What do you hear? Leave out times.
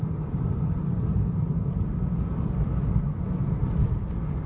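Car on the move: a steady low rumble of engine and road noise, unchanging throughout.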